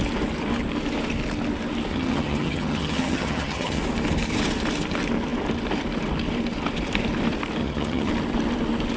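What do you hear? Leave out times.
Mountain bike riding over a rough dirt singletrack: continuous rumbling and rattling from the tyres and bike, with wind noise on the camera microphone and a steady low hum underneath.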